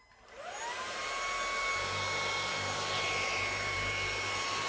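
Bissell IconPet Pro cordless stick vacuum switched on with a click. Its motor spins up with a rising whine over about a second, then runs steadily with a high whine over the rush of air.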